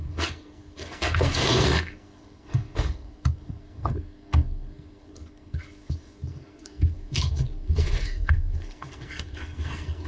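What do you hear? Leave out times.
Metal parts of a magnetic drill being handled during reassembly: irregular knocks, clicks and scrapes as the motor housing and armature are worked onto the drill's slide and base.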